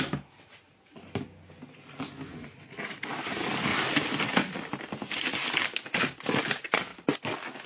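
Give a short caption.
Cardboard boxes being handled and opened: crinkling, rubbing cardboard and packing material with sharp knocks and flaps.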